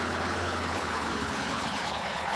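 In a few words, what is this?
motorcycle engine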